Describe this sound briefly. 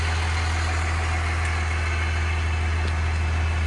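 1993 Dodge Ram 250's 5.9 Cummins 12-valve turbodiesel inline-six idling with a steady, deep hum.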